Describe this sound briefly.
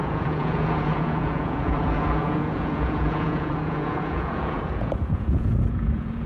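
Helicopter hovering and circling overhead, its rotor and engine sounding steadily.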